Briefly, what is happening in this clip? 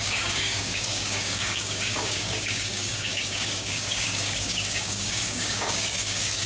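Chicken pakora deep-frying in hot oil in a wide kadai: a steady sizzle with scattered crackles and pops, as a slotted skimmer turns and lifts the pieces.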